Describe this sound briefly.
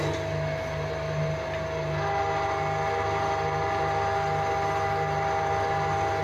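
Milling machine running with a steady, pulsing hum.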